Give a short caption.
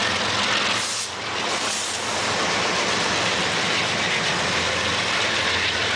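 BNSF diesel freight locomotives approaching and passing at close range: a steady engine drone that grows louder as the units go by, with wheel and rail noise over it.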